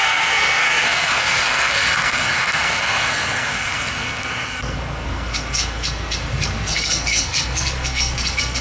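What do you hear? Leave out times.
Bachmann OO-gauge class 411 4-CEP model electric train running on garden railway track.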